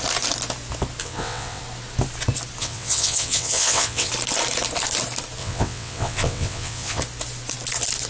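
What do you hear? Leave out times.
Baseball card pack wrappers crinkling and tearing in the hands as packs are opened and cards handled, in irregular crackles.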